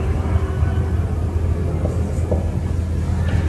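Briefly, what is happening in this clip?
Steady low background rumble, like room or building hum.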